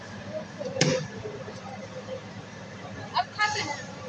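Brief snatches of people's voices over steady background noise, with one sharp click about a second in.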